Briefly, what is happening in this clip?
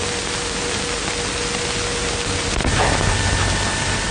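Steady hiss of an old film soundtrack.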